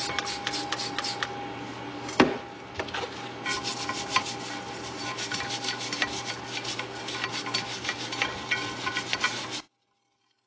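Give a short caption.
Polishing a snowmobile clutch part.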